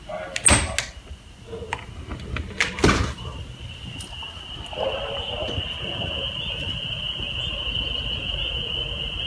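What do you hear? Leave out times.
Two sharp knocks, the first much the louder.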